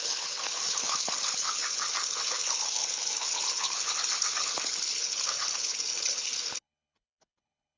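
Bathroom sink tap running steadily, a constant hiss of water with a few faint clicks; it cuts off suddenly near the end.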